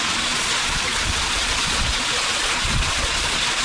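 Spring water pouring steadily from a rock and splashing onto someone showering under it, with a couple of dull low thumps, one about a second in and one about three seconds in.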